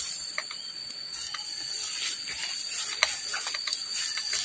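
Insects droning in a steady high-pitched chorus, with scattered light clicks and crackles on top.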